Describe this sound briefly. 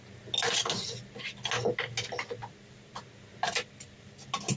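Hand tools worked on a small wooden block.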